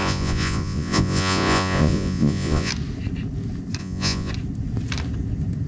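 Scattered clicks and knocks of gear against a kayak's plastic hull over a steady low rumble of wind and water.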